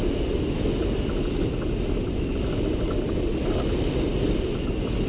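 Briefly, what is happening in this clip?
Steady rush of wind buffeting the microphone of a hang glider in flight, a dense low noise without any pitch.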